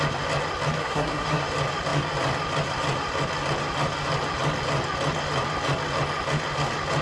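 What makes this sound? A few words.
tractor engine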